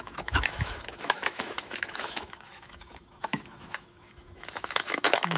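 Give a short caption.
A paper-and-cardboard blind-box package being torn and crinkled by hand.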